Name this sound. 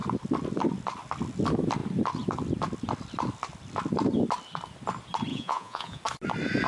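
horse hooves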